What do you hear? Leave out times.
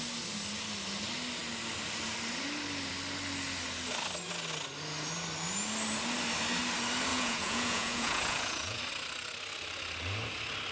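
Turbocharged diesel engine of a super/pro stock pulling tractor running hard under load while pulling the sled, its note rising and falling.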